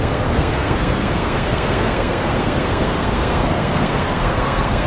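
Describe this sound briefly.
Iguazu Falls: a loud, steady rush of water pouring over the cliffs and churning through the rapids below.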